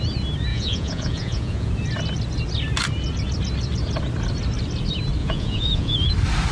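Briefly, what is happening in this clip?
Small birds chirping and twittering over a steady low rumble, with a few sharp clicks.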